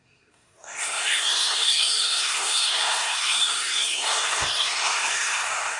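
A frog screaming after being poked on the head: one loud, harsh, wailing scream that starts about a second in and lasts about five seconds, the defensive distress call such frogs give when provoked.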